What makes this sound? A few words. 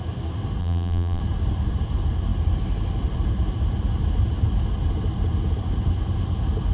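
traffic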